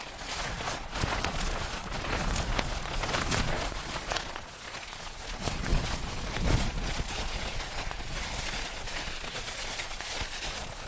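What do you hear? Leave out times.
Thick soap lather squeezed and kneaded between the hands close to the microphones, with wet squishing and a fine crackle of popping bubbles.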